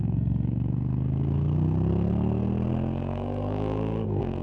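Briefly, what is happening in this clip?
Ducati Scrambler 800's air-cooled L-twin engine under way.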